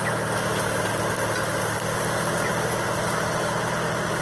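Engine of a lifted 4x4 SUV running steadily at low revs as the truck crawls slowly over rough ground.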